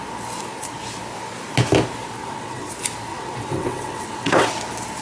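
Scissors snipping washi tape, with a few light clicks and knocks on a wooden tabletop. The sharpest knock comes about four seconds in.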